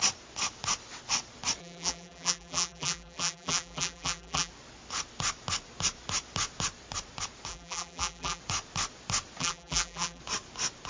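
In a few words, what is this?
pencil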